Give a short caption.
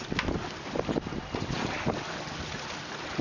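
Wind buffeting the microphone in uneven gusts, over the noise of the sea around a boat.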